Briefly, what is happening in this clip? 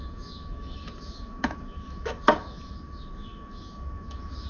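Metal spoon clinking and scraping against an aluminium pot and a glass jar as thick pomegranate juice is ladled into the jar, in sharp irregular clicks.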